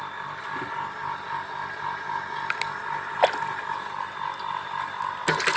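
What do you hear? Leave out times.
Climbing perch thrashing and splashing in shallow water in a metal basin, with many short splashes.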